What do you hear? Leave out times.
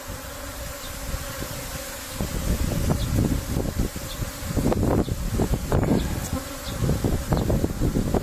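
A swarm of Asian honeybees buzzing as one steady, dense hum as they crowd into a mesh swarm-catching net.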